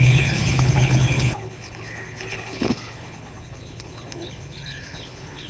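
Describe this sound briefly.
Parrots chirping and calling in short notes over a steady low hum.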